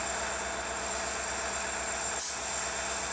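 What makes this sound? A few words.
diesel locomotive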